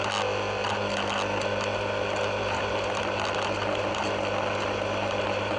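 Yard Machines walk-behind gas lawn mower's single-cylinder engine running steadily under cutting load while being pushed across grass, with occasional sharp ticks over the steady engine note.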